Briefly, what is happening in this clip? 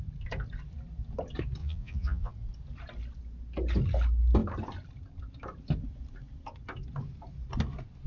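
Water lapping and sloshing against the hull of a small fishing boat, with a fluctuating wind rumble on the microphone. Scattered knocks and clicks come from handling the landing net, the fish and the tackle.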